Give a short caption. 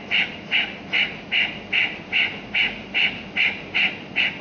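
Kapalbhati breathing: a long run of short, sharp forced exhalations through the nose, forceful but light rather than strained.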